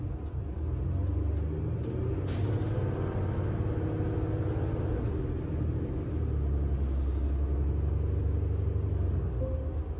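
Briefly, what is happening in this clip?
Cabin sound of a 2013 New Flyer Xcelsior XD40 city bus running on its Cummins ISL9 inline-six diesel and Allison B400R automatic.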